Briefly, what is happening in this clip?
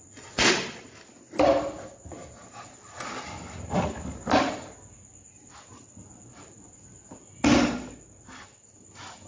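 Aluminium cake tin turned upside down onto a ceramic plate and knocked and tapped on its base to release the baked cake: a series of irregular knocks and clatters.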